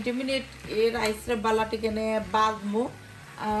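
A woman speaking in short phrases with brief pauses.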